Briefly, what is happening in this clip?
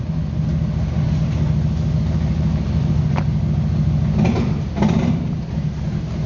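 Motorcycle engine idling with a steady low rumble.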